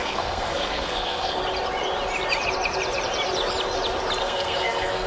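Forest ambience: several birds chirping and whistling, with rapid high trills about two and a half seconds in and near the end, over a steady background hiss.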